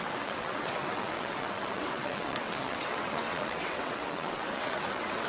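Steady rushing of a shallow river running over rocky riffles.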